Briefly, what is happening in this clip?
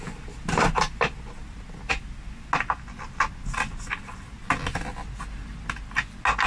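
Light clicks and taps of small assembly hardware being handled and fitted against a particleboard wardrobe panel. A dozen or so sharp, irregular ticks.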